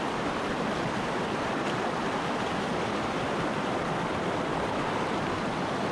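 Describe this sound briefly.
Shallow, fast mountain stream rushing over boulders and stones in white-water rapids: a steady, even rush of water.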